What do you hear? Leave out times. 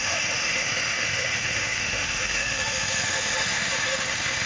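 Caterpillar 424B backhoe loader's diesel engine running steadily as the machine moves.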